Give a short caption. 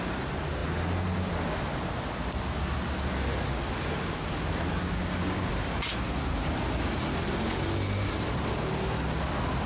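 Honda CBR1100XX Super Blackbird's inline-four engine idling steadily in neutral.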